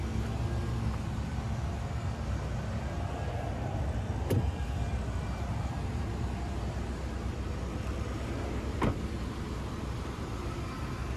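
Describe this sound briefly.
2016 Ford F-550 Super Duty truck engine idling steadily.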